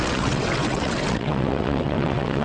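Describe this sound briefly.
Hot tub jets churning the water: a steady, loud rush of bubbling water.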